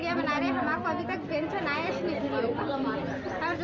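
A woman speaking, with other voices chattering around her.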